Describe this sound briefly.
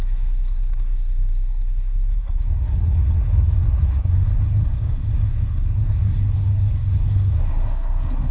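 All-terrain vehicle's engine running close to the camera on a dirt trail.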